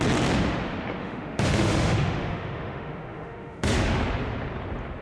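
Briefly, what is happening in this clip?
Daytime aerial firework shells bursting overhead.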